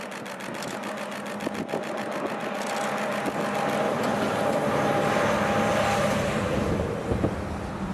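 JNR DE15 diesel-hydraulic locomotive with a Russell snowplow going past at speed, its engine running and plowed snow spraying off the blade. The sound builds, is loudest about four to six seconds in as it passes, then fades.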